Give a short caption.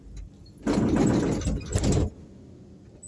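Street traffic heard from a moving vehicle.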